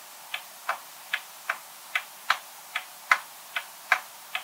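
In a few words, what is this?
clock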